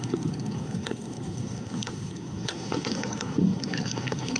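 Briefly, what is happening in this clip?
Shallow water lapping and splashing as a hooked fish is led at the surface.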